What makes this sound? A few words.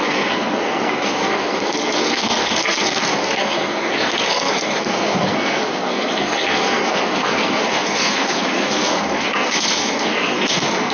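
rustling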